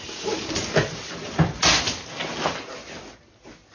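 Handling things in a wardrobe: a few short knocks and rustles, with one sharp knock about two seconds in.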